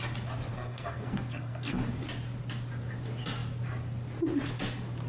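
A dog playing with a blanket on a hardwood floor: scattered light clicks and knocks, with a brief low whine about four seconds in.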